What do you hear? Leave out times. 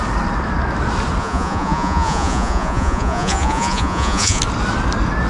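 A siren wailing, its pitch slowly rising and falling over and over, above a steady low rumble.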